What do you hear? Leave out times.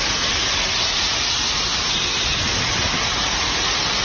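Steady hiss of rain and traffic on a wet road, with cars and scooters passing.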